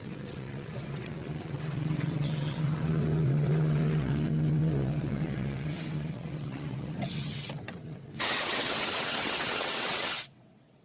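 A low droning hum swells and fades over the first half. Near the end comes a short hiss, then a loud, steady pressurised hiss lasting about two seconds that cuts off sharply.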